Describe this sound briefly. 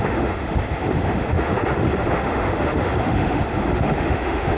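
Ocean surf breaking and washing on a sandy beach: a steady rushing wash, with wind buffeting the microphone.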